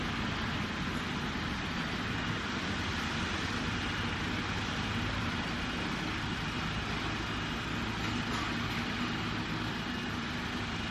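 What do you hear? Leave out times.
Tracked skid steer loader's engine running steadily, with its lift arms being worked.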